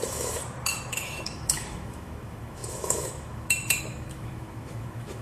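Metal spoon clinking against a ceramic mug, a handful of sharp clinks with a short ring, between two slurping sips from the spoon.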